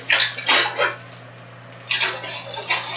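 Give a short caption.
Trading cards being handled and stacked by hand: irregular bursts of rustling and clicking, about a dozen, with short pauses between.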